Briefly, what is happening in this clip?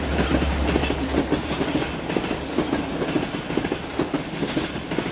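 Romanian Class 63 'Jimmy' diesel-electric locomotive, powered by an EMD two-stroke diesel, drawing closer with a low steady engine drone.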